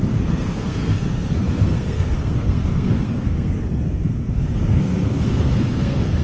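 Wind buffeting the microphone, a steady low rumble, over the wash of the sea.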